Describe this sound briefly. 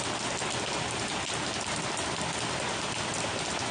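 Rain falling on plant leaves: a steady patter, with many sharp single drop hits standing out from it.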